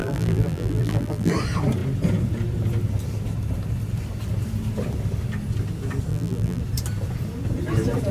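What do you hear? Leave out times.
Indistinct background voices of people talking, over a steady low hum.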